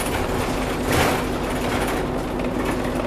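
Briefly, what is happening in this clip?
Inside a moving city bus: the engine drones steadily under road noise, with frequent rattles and knocks from the cabin fittings.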